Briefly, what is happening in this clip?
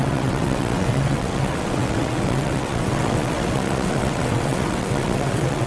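Loud, steady din of a brewery bottling and canning line, conveyors and machinery running with a constant low hum underneath.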